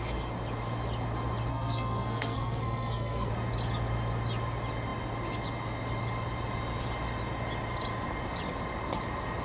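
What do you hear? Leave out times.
CrossCountry diesel multiple unit running past.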